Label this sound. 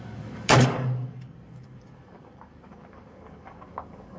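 rifle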